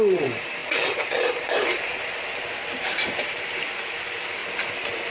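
Metal ladle scraping and stirring in a large iron wok, with three sharp scrapes about half a second in and then only faint clicks. A person's voice gives a short rising-and-falling call at the very start.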